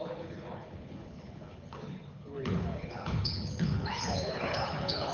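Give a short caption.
Basketball being dribbled on a hardwood gym floor, with short high sneaker squeaks and the voices of players and spectators echoing in the hall.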